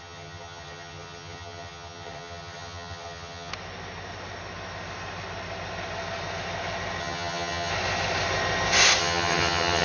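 EMD SD40-2 diesel locomotive with a 16-cylinder two-stroke engine, running as it creeps toward the listener, growing steadily louder as it draws close. About three-quarters of the way in comes a brief, sharp hiss.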